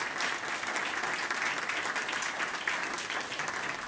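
Steady applause from a room of people clapping, greeting a councillor who has just sworn the oath of office.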